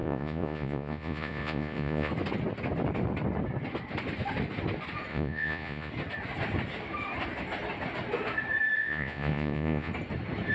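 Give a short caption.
Passenger train carriages running along the track, heard from an open carriage doorway: a continuous rumble and clatter of wheels on rails.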